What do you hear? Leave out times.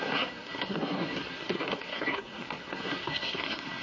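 A desk telephone being dialled, a run of small clicks.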